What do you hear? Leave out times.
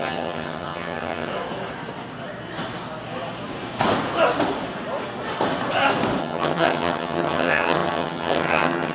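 Wrestling-ring action.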